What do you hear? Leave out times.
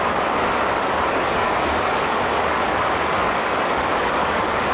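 Steady hiss of rain during a thunderstorm, an even wash of noise with no separate drops or thunderclaps standing out.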